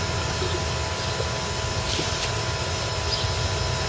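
A man drinking down the last of a glass of beer in one go: only faint gulps, two short ones about halfway through, over a quiet steady background hum.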